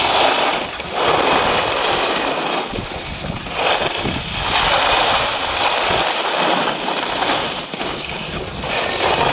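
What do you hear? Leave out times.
Skis scraping and carving on packed snow in a series of turns.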